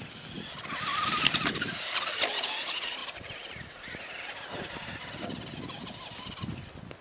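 Traxxas Rustler RC truck's brushed electric motor whining under throttle as the truck drives over snow. The whine rises and is loudest from about a half to three seconds in, then settles to a quieter steady whine.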